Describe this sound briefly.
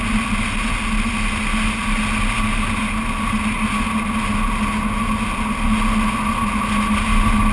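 BMW Z4 Coupé driving on a road, heard from a camera mounted outside the car by the door mirror.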